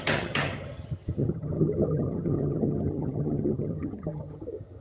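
Hammer blows, about three a second, on a wooden door being hung, stopping about half a second in. A low, muffled rumble follows.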